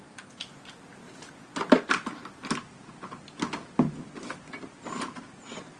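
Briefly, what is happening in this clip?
Irregular clicks and knocks of hard plastic as the Hayward Navigator pool cleaner's body and pods are handled on a table.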